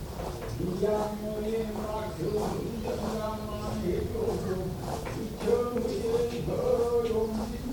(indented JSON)
{
  "title": "실상사 Shilsang Temple - 실상사",
  "date": "2017-05-05 11:00:00",
  "latitude": "35.64",
  "longitude": "126.58",
  "altitude": "74",
  "timezone": "Asia/Seoul"
}